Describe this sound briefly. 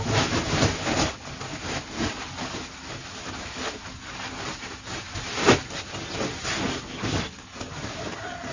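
Woven plastic sacks rustling and flapping as they are handled, shaken open and folded.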